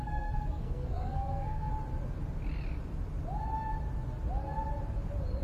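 Birds giving about five long whistled calls, each rising quickly and then held for most of a second, with lower calls overlapping them at a second pitch. A steady low rumble runs underneath.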